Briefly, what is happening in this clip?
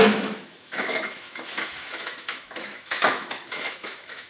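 Sheet-metal stove-pipe fittings being handled and worked into place by hand, making irregular metallic clicks, taps and rattles, with a faint ringing at times.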